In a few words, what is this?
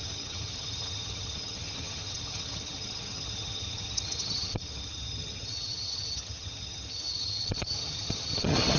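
insects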